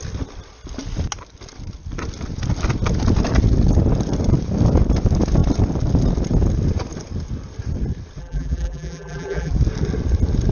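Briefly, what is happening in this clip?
Mountain bike ridden fast down a wet dirt forest trail: wind buffeting the action camera's microphone, with tyres on dirt and the rattle and clatter of the bike over bumps.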